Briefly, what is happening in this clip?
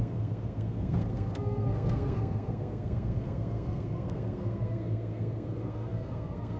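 Van's engine and tyre noise heard inside the cabin while driving: a steady low drone.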